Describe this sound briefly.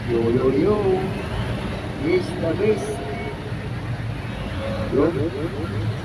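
A road vehicle's engine running at low speed in slow traffic, heard from inside as a steady low rumble, with voices talking now and then.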